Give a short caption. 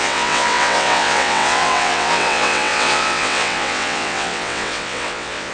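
Studio audience applauding.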